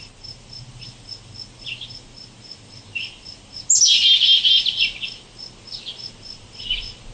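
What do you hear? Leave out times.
Small wild birds chirping in short, repeated notes.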